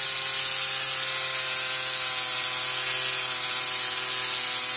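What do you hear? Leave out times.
A few small knocks.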